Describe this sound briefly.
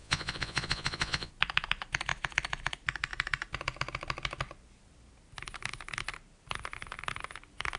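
Typing on a modded Akko ACR Pro Alice Plus mechanical keyboard with an aluminium plate, lubed KeyFirst Gateron Cream linear switches and low-profile PBT keycaps.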